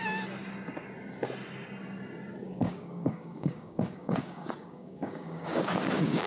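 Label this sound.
dog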